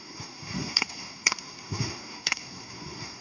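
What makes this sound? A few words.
computer mouse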